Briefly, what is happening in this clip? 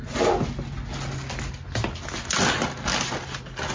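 Plastic bag of tile spacers crinkling as it is handled and rummaged through.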